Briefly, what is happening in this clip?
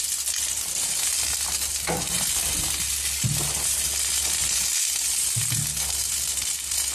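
Chicken wings sizzling in a wire grill basket on a wood-burning tent stove.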